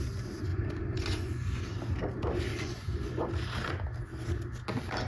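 Coloring-book pages being turned and pressed flat by hand: faint paper rustles and soft swishes, a few times, with a sharper swish near the end.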